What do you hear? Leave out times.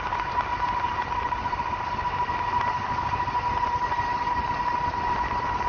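GE C44-9W diesel-electric locomotive running at track speed, heard from a vehicle pacing alongside. It is a steady rumbling drone with a constant high whine, over wind and road noise.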